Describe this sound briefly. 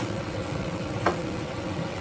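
Stir-frying loofah and mushrooms in a stainless-steel wok.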